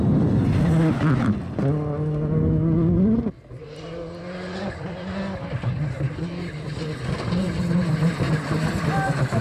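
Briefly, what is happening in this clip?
Rally cars at full speed on a loose gravel stage, one after another in separate shots: engines revving hard, pitch climbing and dropping through gear changes and lifts. The sound breaks off abruptly between cars.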